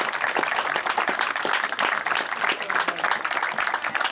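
A crowd of spectators applauding, with many hands clapping steadily.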